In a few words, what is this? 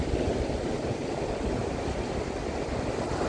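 ocean waves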